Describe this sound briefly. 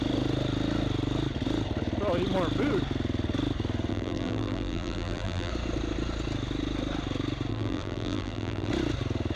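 Husqvarna dirt bike engine running under load on a rough trail.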